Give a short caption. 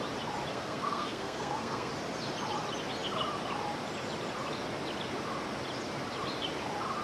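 Forest ambience.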